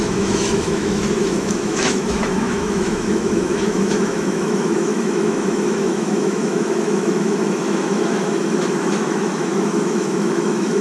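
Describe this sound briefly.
Hand hammer striking metal on an anvil.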